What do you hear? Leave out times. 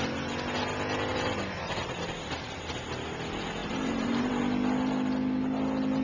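Off-road side-by-side engine running under load while driving through a shallow creek, with water splashing.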